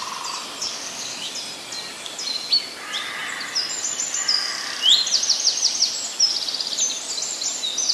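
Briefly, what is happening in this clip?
Several small birds calling, with repeated short falling chirps and fast trills, a few louder sharp calls among them, over a faint steady outdoor hiss.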